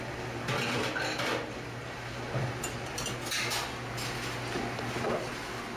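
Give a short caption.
Plates and cutlery clinking and knocking now and then, about half a dozen separate clinks, over a steady low hum.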